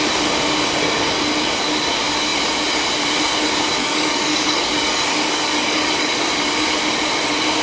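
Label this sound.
freight train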